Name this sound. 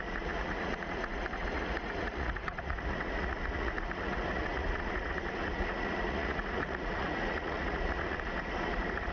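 electric motor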